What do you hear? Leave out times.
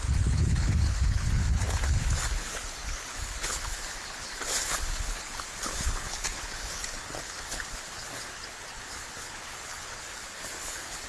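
Leafy undergrowth rustling, with a few sharp twig snaps, as someone pushes through dense brush.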